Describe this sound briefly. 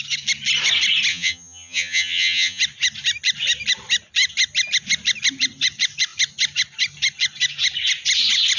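Nestling birds' begging calls.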